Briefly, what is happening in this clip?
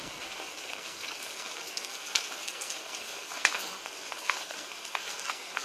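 Steady hiss of water falling on wet paving, with a handful of short, sharp louder taps.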